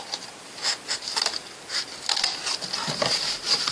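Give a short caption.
Corrugated cardboard being cut out by hand with a blade: a steady run of short, irregular scraping and crunching cuts.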